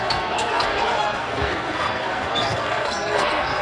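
Basketball arena game sound: a steady crowd din with a basketball being dribbled on the hardwood court.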